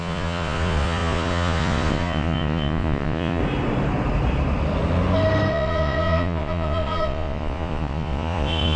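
Tractor engines running with a steady low rumble, and a horn sounding for about two seconds midway through.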